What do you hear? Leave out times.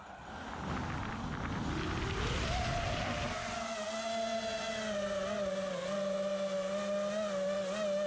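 FPV quadcopter's brushless motors whining.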